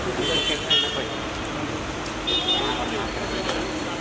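Busy street traffic with several short car horn toots over the voices of a crowd.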